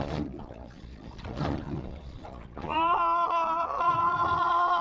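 Spinning reel's drag screaming as line is pulled off under a shark's run on the hooked fish: a loud, steady buzzing whine with regular ticks about four a second, starting about three seconds in after wind and water noise.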